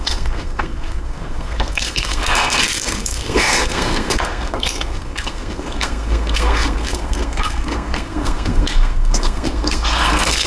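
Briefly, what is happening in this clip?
Close-miked biting and chewing of a bread loaf filled with purple sweet potato and molten chocolate, with many small irregular mouth clicks. A steady low hum runs underneath.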